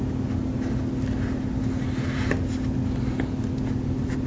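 Steady low room hum with a constant tone, and a few faint light clicks as suture thread and instruments are handled.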